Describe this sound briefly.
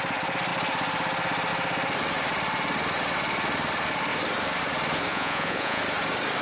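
Lifan 20 hp single-cylinder petrol engine running steadily.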